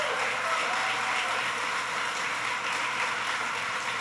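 Audience applauding, with a few cheers near the start.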